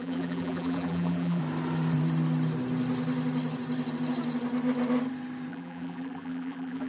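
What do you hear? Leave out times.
Metal lathe turning a heavy truck wheel hub while the cutting tool machines the inside of its bore: a steady machine hum under the scraping noise of the cut.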